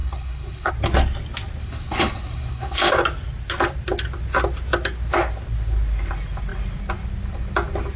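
Small precision screwdriver clicking and ticking against the screws and metal bracket of an interface card on a patient monitor's rear panel, as the card's fasteners are worked loose. Irregular light ticks, with a sharper click about 2.5 s in and another about halfway.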